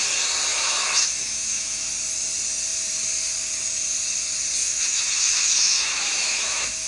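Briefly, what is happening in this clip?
Hot-water extraction machine running steadily through its hose and handheld upholstery tool, which is drawn in strokes over sofa fabric.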